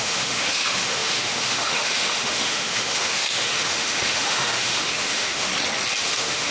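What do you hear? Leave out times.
Rubber-soled sneakers shuffling and scuffing on a tile floor as the wearer shifts and turns his feet.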